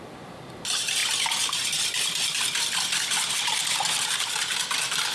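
Wire whisk beating a thin liquid mixture of milk, egg yolks, vanilla and oil in a stainless steel bowl, the wires rapidly scraping and clinking against the metal. The whisking starts about a second in.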